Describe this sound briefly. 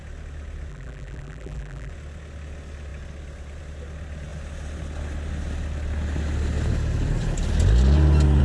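Off-road 4x4 truck engine revving hard under load, its pitch rising and falling with the throttle.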